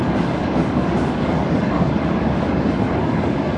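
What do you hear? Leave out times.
A train moving on the rails, with a loud, steady running noise that stays even throughout.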